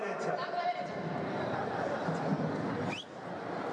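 Chatter of several voices at once, children and adults talking over a steady background of crowd noise, with a brief rising high-pitched glide about three seconds in.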